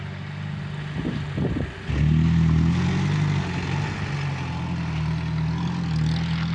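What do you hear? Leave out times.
Road traffic passing.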